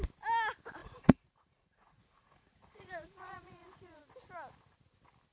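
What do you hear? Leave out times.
Kids' voices laughing in a few short spells.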